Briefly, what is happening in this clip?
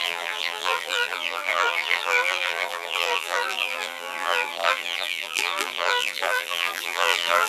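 A flock of young chicks cheeping continuously while feeding, many short high calls overlapping, with small clicks of beaks pecking at a wooden feed trough.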